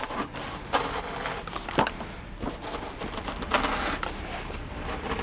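Utility knife slicing lengthwise through foam pipe insulation: an uneven run of scratchy, crunching strokes with a few sharper clicks as the blade cuts the foam. The knife cuts cleanly and easily.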